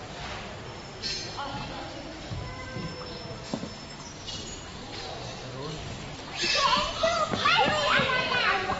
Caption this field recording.
It was Sunday morning during the Corona time. Kids were playing carefree in their universes. Parents were sitting next by chatting among themselves. Recorded with Zoom H2n.